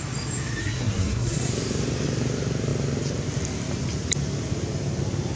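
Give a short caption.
Steady low rumble of outdoor background noise, with indistinct voices.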